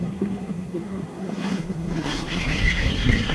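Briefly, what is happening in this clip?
Wind buffeting the microphone over the low rumble of a boat on the water.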